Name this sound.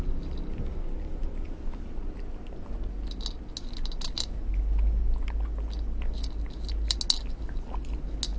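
cat eating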